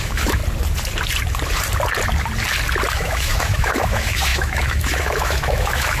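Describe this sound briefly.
Footsteps splashing and squelching through shallow muddy water on a rain-soaked grassy trail, irregular and uneven, over a steady low rumble.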